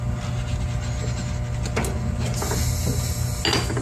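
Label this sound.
wrench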